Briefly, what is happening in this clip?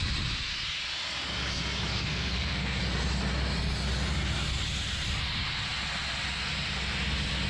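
Vapor blasting nozzle spraying a steady, loud jet of water, abrasive media and compressed air onto concrete, etching the surface. A low steady hum runs underneath.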